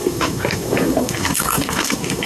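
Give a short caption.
Close-miked bites and chewing of a cream-filled chocolate choux pastry with a crunchy croquant top: crisp crackling crunches over soft, moist chewing, with a few sharper crunches along the way.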